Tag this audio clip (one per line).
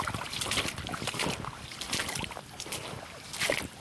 boots
field-recording
flooding
footstep
footsteps
liquid
rain-boots
step
steps
stomping
wading
walk
walking
water